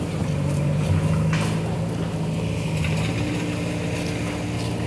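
Steady low hum of a running engine, holding an even pitch.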